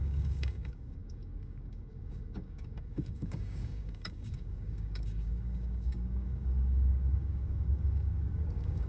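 Cabin sound of a 1978 Lincoln Town Car's 460 V8 and tyres on the move: a low rumble that eases off about half a second in and builds again over the last few seconds, with a few faint clicks.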